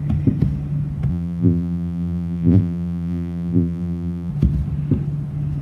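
Soft irregular knocks and rustles, roughly one a second, from a hand rubbing and poking a cat on bedding and handling the phone, over a steady low hum.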